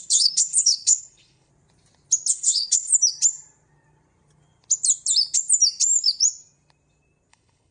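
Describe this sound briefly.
Cinereous tit (glatik batu) singing.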